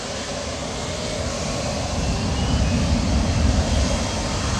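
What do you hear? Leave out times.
Boeing 757-200's twin Rolls-Royce RB211 turbofans spooling up to takeoff power, a rising whine over a building roar.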